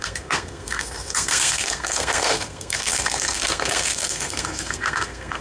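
Clear cellophane wrapper crinkling as it is torn and pulled off a minidisc's plastic case, in a run of crackling bursts that dies away near the end.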